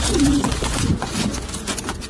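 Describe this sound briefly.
Several domestic fancy pigeons cooing throughout a loft, over frequent small clicks and scuffles of feet and wings.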